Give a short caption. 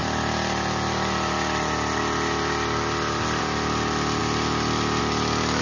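Engine of a motorised knapsack power sprayer running steadily while the sprayer pumps a mist of spray out of its lance.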